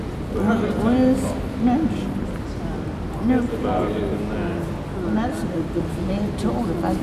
A second recording walking through the Royal Academy Charles I: King and Collector exhibition.
Recorded on a Zoom H2n
Mayfair, London, UK, 7 April 2018, ~11:00